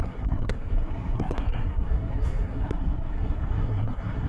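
Honda XL750 Transalp's parallel-twin engine running steadily while riding on a gravel road, with wind noise on the microphone. About eight sharp clicks land at uneven moments throughout.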